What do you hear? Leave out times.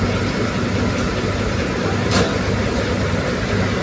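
Ferry's diesel engine running with a steady low drone.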